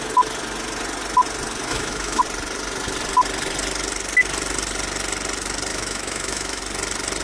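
Film-leader countdown effect: a short beep once a second, five at the same pitch, then a single higher beep about four seconds in, marking the last count. Under the beeps runs a steady, rattling film-projector noise.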